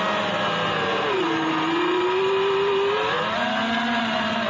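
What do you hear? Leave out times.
FPV racing quadcopter's electric motors and propellers whining in flight, the pitch dipping and climbing again several times as the throttle is cut and punched.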